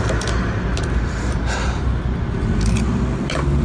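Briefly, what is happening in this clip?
A knife prying and stabbing at the lid of a tin can of baked beans: scattered metallic clicks and scrapes.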